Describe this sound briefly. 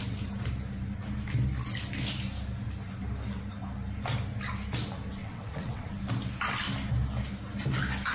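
Water splashing and dripping in short, irregular bursts as a wet baby monkey is washed by hand with water from a plastic dipper, over a steady low hum.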